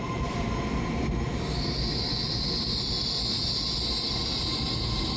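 Taiwan Railway EMU3000 electric multiple unit running along the platform at close range, a steady low rumble of the cars going by. About one and a half seconds in, a steady high-pitched squeal joins and holds.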